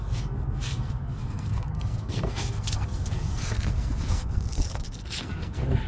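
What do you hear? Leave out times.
Scraping, rubbing and clicking as a gloved hand works the ribbed rubber air intake duct of a 2013 Chevy Traverse loose from the throttle body.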